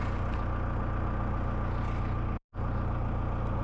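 Case 686G telehandler's diesel engine idling steadily, broken by a split-second silence about two and a half seconds in.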